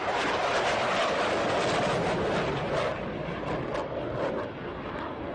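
Fighter jet making a fast low pass: a loud jet roar comes in suddenly, holds for about three seconds, then eases off with some crackle as the jet moves away.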